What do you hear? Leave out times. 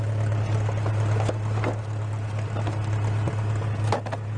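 Massey Ferguson tractor's engine running at a steady speed as the tractor drives over snow.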